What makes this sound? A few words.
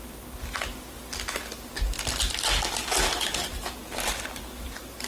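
card pack wrapper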